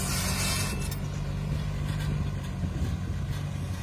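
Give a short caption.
Diesel engine of a ten-wheel dump truck running as it drives slowly over rough dirt, a steady low drone throughout.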